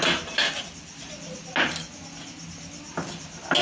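Stainless steel bowl clanking and scraping while rinsed flattened rice is worked in it by hand: a short scrape, then a handful of sharp, unevenly spaced knocks, the last ringing briefly.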